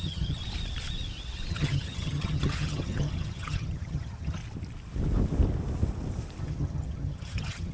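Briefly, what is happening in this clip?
Gusty wind buffeting the microphone: a low rumble that rises and falls.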